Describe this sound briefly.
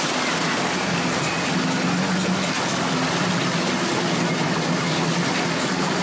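Motorboat running at speed: a steady rush of wind on the microphone and churning wake water, with a faint steady engine hum underneath.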